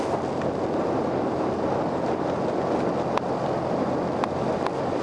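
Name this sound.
wind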